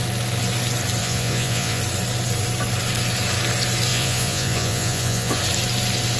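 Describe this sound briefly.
Chicken livers with peppers and onions sizzling in a stainless steel pot as they are stirred with a wooden spoon, over a steady low hum.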